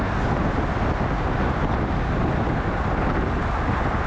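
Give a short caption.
Steady rush of wind buffeting a handlebar-mounted camera microphone on a road bicycle riding at about 45 km/h, mixed with road and traffic noise.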